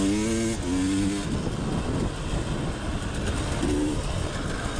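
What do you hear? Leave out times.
2018 KTM 300 TPI dirt bike's fuel-injected two-stroke single-cylinder engine under way, revving up in pitch over and over as the throttle is opened and dropping back between pulls.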